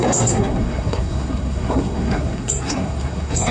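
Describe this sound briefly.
Small aviary birds, finches and parrots, giving scattered short high chirps and calls among wing flutters.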